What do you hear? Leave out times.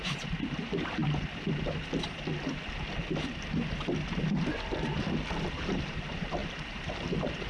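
Water lapping and knocking against a small fibreglass boat's hull, with wind on the microphone.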